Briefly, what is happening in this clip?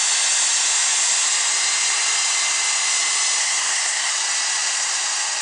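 Homemade jet engine running with a loud rushing whine whose pitch sinks slowly.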